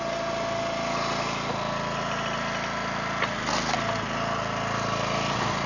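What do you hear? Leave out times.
The small gas engine of a Split-Fire 3490 log splitter running steadily, with a higher tone that comes and goes as the splitter works.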